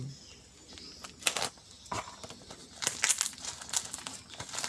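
Plastic packaging crinkling and rustling in irregular bursts as hands open a small mailed parcel, with the sharpest crackle about one and a half seconds in and a cluster of them near the end.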